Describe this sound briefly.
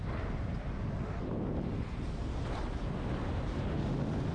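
Steady wind rush buffeting a bike-mounted action camera's microphone during a fast mountain-bike descent, with knobby tyres rolling over dry, loose dirt.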